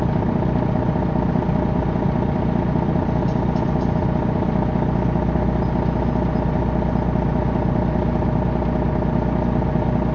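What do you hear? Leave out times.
2001 MCI D4000 coach's Detroit Diesel Series 60 engine running at a steady pitch: a constant, even drone with no revving.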